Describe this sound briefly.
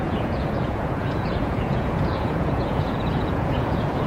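Outdoor city ambience.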